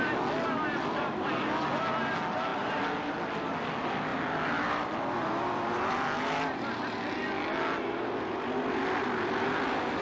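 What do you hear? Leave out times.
Several winged sprint cars racing on a dirt oval, their V8 engines rising and falling in pitch as they accelerate down the straights and lift for the turns.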